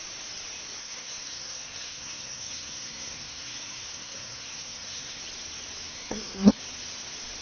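Steady, high-pitched chorus of insects in the woods. A faint low hum comes in about two and a half seconds in, and near the end a single brief, loud low-pitched sound cuts across it.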